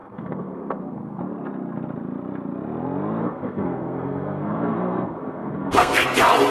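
Yamaha RX two-stroke motorcycle engine running at idle, with a couple of brief blips of the throttle in the middle that raise its pitch and let it fall back. About six seconds in the engine gives way to a sudden loud rushing noise effect.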